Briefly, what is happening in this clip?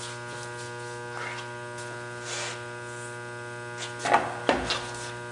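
Steady electric hum of a table saw's motor running.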